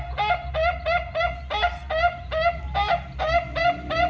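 Domestic fowl calling: a fast, even run of short honking notes, about three a second.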